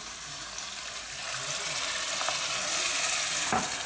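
Water poured from a measuring cup into a hot pot of browned rice, onion and tomatoes, sizzling and hissing, getting louder over the first three seconds. A single sharp knock near the end.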